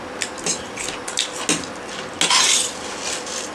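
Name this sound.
cutlery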